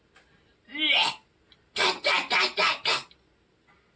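A woman imitating retching with her voice, for a mouse vomiting up dirty water. There is one gagging sound about a second in, then a quick run of five harsh retches.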